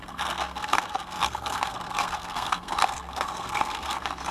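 Plastic straw stirring iced coffee in a lidded plastic cup: ice rattling and scraping against the cup, with the straw rubbing in the lid, as a fast, unbroken clatter.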